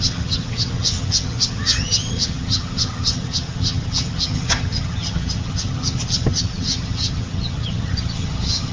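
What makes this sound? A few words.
insect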